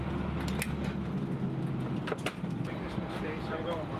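Airliner cabin noise: a steady low hum whose deepest part drops away about a second in. Over it come a few sharp clicks and knocks and faint voices of passengers.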